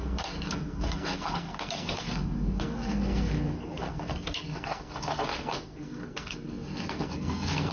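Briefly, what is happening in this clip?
Plastic doll packaging crackling and clicking in quick irregular bursts as accessories are worked loose from the tray, over a low steady rumble.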